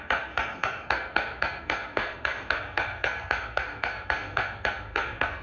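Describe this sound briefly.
Tok sen massage.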